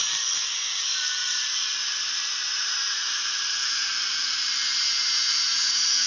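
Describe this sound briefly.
Electric angle grinder with a cutting disc slicing a tab off a car seat's stock metal rail: the motor runs steadily under load with a loud, high cutting hiss.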